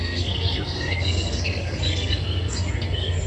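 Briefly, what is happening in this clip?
A dense chorus of many wild birds chirping, trilling and singing all at once, over a steady low hum.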